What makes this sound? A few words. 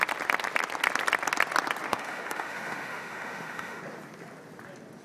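applause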